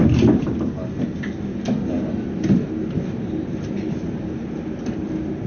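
Interior of a Tatra T3 tram standing still: a steady low rumble with scattered light clicks, and a steady low hum that sets in near the end.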